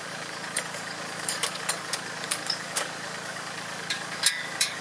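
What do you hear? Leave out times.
Kubota compact tractor engine idling steadily while metal clicks and clanks come from the subsoiler being pinned to the three-point hitch.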